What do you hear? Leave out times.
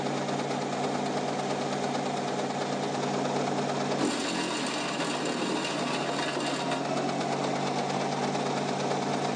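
Tractor-PTO wood chipper driven by an electric tractor's motor, running steadily under load with a loud hum and whir.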